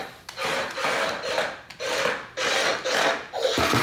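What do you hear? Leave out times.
A cat scratching at the inside of a cardboard box.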